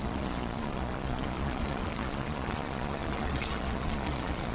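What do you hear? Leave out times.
Harbour tugboats' diesel engines running with a steady low drone.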